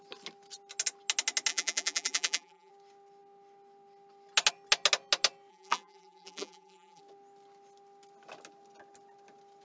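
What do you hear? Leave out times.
Metal bar clamps being handled and set on a timber glue-up, clanking and clicking.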